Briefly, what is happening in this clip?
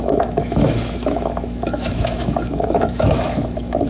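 Kitchen clatter from handling food in a speckled enamel roasting pan: irregular knocks, clicks and scrapes of vegetables and hands against the pan, over a steady low hum.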